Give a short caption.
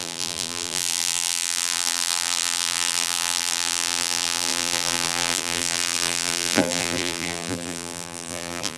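Potato wedges and green chillies sizzling in hot oil in a metal wok, a metal spatula stirring and scraping with short clicks.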